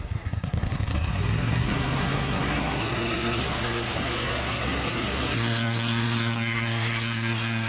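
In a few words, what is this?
paramotor engine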